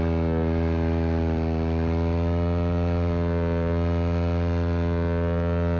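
Motorcycle engine running at steady revs, its pitch edging up slightly a couple of seconds in.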